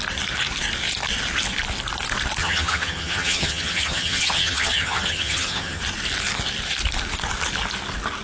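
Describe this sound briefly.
Raw egg being whisked by hand into creamed butter and sugar in a glass bowl: a wet, sticky squelching with many light clicks.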